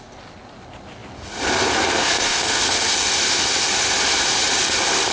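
A firework burning with a loud, steady hiss that starts suddenly about a second in, with no bang.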